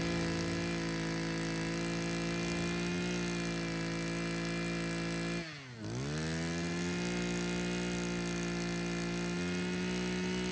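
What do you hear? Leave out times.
Mitsubishi TL26 26cc two-stroke brush cutter engine revving up and held at high speed.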